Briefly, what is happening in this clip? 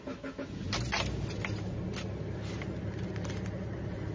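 Suzuki SX4's M16A four-cylinder engine being started from the driver's seat.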